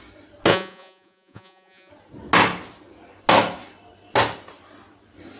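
About four sharp knocks, irregularly spaced, as a hand strikes an upturned container on a plate to loosen the set kalakand so it drops out.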